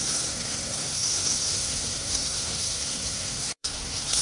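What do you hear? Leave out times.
Meat sizzling and spitting on the grate of a smoking barrel grill: a steady high hiss with frequent small crackles.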